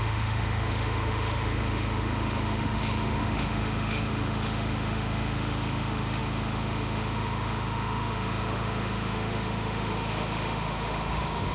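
10 kVA three-phase petrol generator in a soundproof acoustic enclosure running steadily after an electric start, a loud, even engine hum. A louder rumble comes in near the end.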